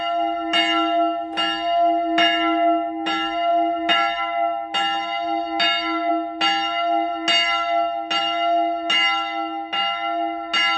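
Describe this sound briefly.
Small bronze church bell (a sonello tuned to a slightly flat F, cast by Rafanelli in 1870) swung by an electric motor in full swing ringing.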